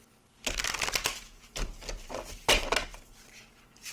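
Deck of tarot cards being shuffled by hand: a run of rustling, slapping strokes that starts about a second in, with a few louder strokes, and trails off shortly before the end.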